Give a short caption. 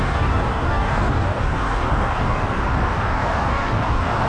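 Steady road noise of a car driving: an even hiss of tyres and wind over a low rumble, with no sudden events.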